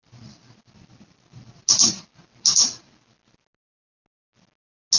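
Short clicks against a quiet background: two about two seconds in, less than a second apart, and another near the end.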